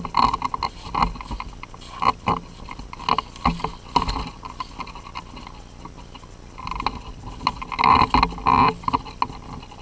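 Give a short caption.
Footsteps crunching through old snow and dry leaf litter, with gear rustling.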